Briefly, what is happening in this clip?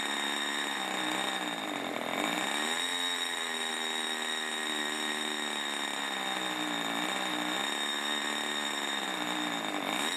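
HP 20 two-stroke glow engine swinging a 9x5 prop on a test stand, running at low throttle with an unsteady, wavering speed.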